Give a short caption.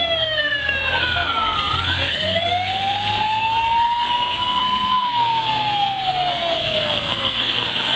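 Fire truck siren wailing.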